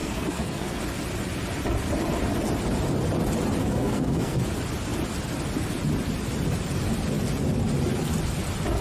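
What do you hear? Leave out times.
Steady rain with rolling thunder.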